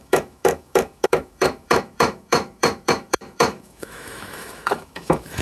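Small hammer tapping on the metal shell of a motorcycle handlebar switch at a bench vice, closing it back up after servicing. It gives about a dozen quick, even taps, roughly three a second, then stops a little past halfway, leaving a few scattered lighter knocks and handling noise.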